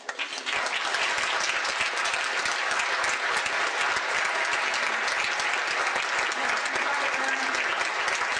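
Audience applauding: many hands clapping densely and steadily, breaking out about half a second in.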